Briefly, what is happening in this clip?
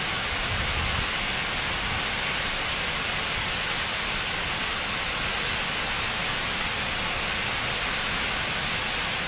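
A dam's open sluice valve discharging a thick jet of water under pressure into the river below: a steady, hissing rush of water that does not change.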